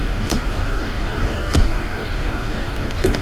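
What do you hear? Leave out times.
Automatic transmission gear shifter of a third-generation Toyota 4Runner clicking through its detents: about ten evenly spaced clicks as it is moved from park down to low and back to park. Under it runs the low rumble of the 5VZ-FE V6 idling. The shifter is cycled this way so the fluid level can be checked at idle.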